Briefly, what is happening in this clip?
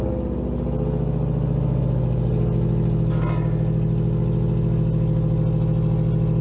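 A 2002 Subaru WRX's turbocharged 2.0-litre flat-four is started through a homemade straight-pipe exhaust with no muffler.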